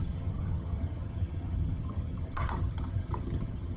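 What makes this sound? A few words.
room noise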